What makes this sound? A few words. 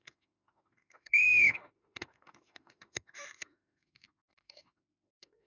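whistle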